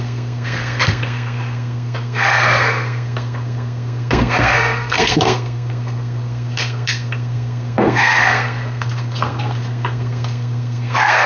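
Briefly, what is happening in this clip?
Hands handling a bare hard drive and its cables: bursts of rustling and a few sharp clicks and knocks, over a steady low hum.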